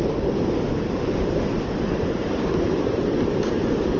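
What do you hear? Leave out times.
Ocean surf washing and foaming close around the microphone, mixed with wind buffeting it.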